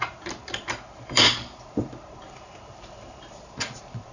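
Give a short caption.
K'nex plastic rods, connectors and wheel pieces clicking as they are handled and snapped together on a wooden tabletop: scattered, irregular clicks.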